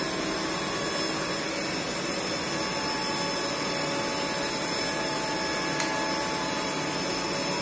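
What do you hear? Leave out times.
Steady whirring hiss of a GF Mikron CNC milling machine running, with faint steady tones and no cutting rhythm.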